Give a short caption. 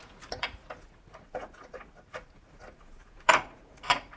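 Irregular metallic clicks, taps and clinks of hand work on stainless steel brake lines and their fittings, coming in clusters with short quiet gaps between.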